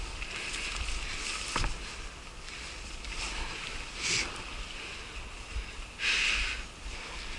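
Rustling and scuffing of footsteps through grass over rounded boulders. There is a sharp knock about two seconds in, a short hiss a little after four seconds, and a longer hiss of about half a second near six and a half seconds.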